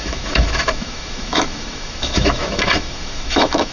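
A few irregular light clicks and taps of a screwdriver and fingers working on plastic dashboard trim while the Phillips head screws under its covers are taken out.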